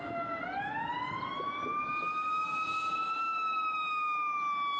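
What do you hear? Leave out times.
Fire engine siren on a slow wail.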